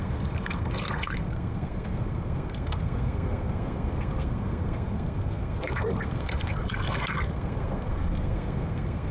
菜園海洋牧場遊客碼頭, Magong City - In the dock
In the dock, Waves and tides, Wind
Zoom H6+Rode NT4